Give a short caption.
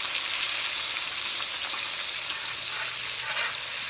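Whole red pomfret fish frying in shallow oil on a flat tawa griddle.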